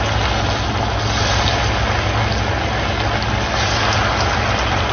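Hot oil sizzling steadily in a steel kadhai as slices of steamed colocasia-leaf roll deep-fry.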